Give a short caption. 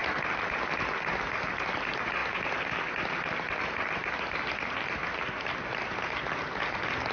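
Audience applauding.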